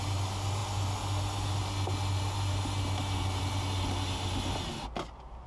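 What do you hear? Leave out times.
Ryobi cordless drill running steadily under load, driving a windshield cut-out winder that reels the cutting line through the glue bead.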